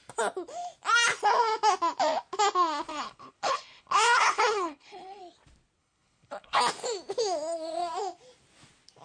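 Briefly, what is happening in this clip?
A baby laughing in repeated bursts of high-pitched laughter.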